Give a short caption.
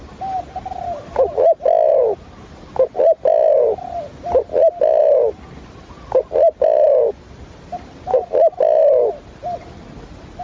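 Spotted dove cooing.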